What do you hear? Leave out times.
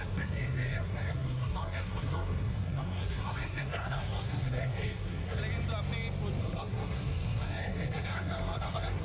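A river passenger boat's engine running steadily with a loud low drone.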